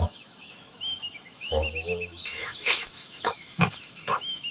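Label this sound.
giraffe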